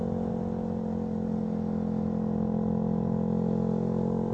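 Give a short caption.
Honda CB125R's single-cylinder engine through a LeoVince LV One Evo aftermarket exhaust, riding along a winding road.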